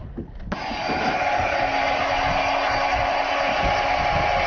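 Electric deep-drop fishing reel motor whining steadily as it winds the line in, starting abruptly about a second in.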